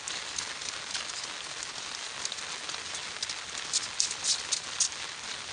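Steady rain falling, an even hiss with many sharp drop ticks, a cluster of louder ones about three and a half to four and a half seconds in.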